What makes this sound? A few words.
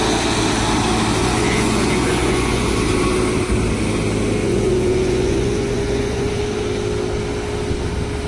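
truck engine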